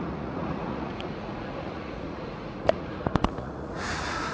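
Steady platform noise beside a stopped Keikyu 1000 series train. There is a sharp click about three seconds in and three quick clicks just after. About four seconds in, the sound changes to the steady rushing of a jet airliner passing overhead.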